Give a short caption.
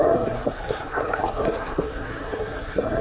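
Muffled, irregular gurgling and sloshing of water heard through a camera held underwater, with a few faint clicks.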